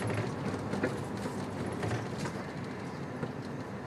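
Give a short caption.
RV running along at low speed.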